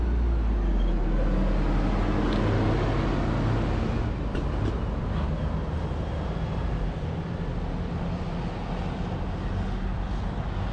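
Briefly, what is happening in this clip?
Road traffic.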